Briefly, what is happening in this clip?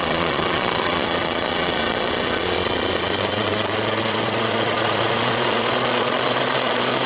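KZ2 shifter kart's 125cc two-stroke engine, heard from onboard under hard driving.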